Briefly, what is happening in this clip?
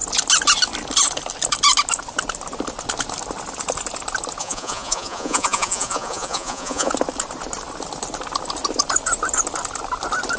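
Bats chittering.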